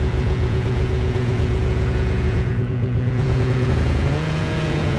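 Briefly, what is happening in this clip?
Polaris snowmobile engine running at low speed.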